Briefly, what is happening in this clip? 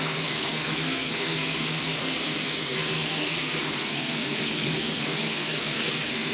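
Shower running: water spraying in a steady, even hiss, with a low steady hum beneath it.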